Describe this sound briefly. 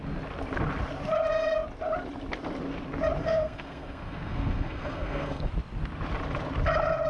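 Mountain bike descending a rough gravel and dirt trail: wind buffeting the helmet camera, with tyres and bike rattling over stones.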